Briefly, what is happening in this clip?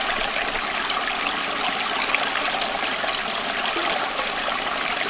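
Steady sound of rushing water, like a flowing stream, running evenly without rising or falling.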